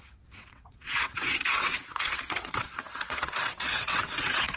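Scissors cutting through a brown paper bag: a run of snips and crisp paper rustling that starts about a second in.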